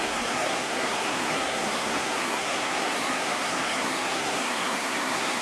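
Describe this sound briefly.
Small mountain stream rushing down over rock in little cascades and waterfalls, a steady, even rush of water.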